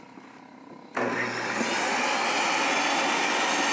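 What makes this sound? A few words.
table saw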